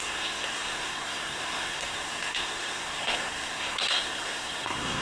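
Computer mouse and keyboard clicks, scattered and faint, about ten in all. A close pair about two-thirds of the way through is the loudest, over quiet room hiss.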